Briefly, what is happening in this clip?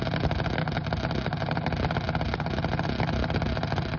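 Junior dragster's single-cylinder engine running steadily at the starting line.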